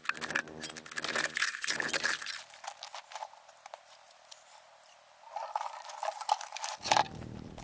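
Ice being chopped and broken with an ice chisel at an ice-fishing hole, then broken ice and slush crunching and clattering as the chips are cleared from the hole by hand, with a sharp knock about six and a half seconds in.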